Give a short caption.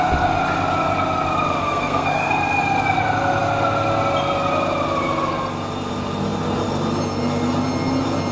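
Oil pumpjack working.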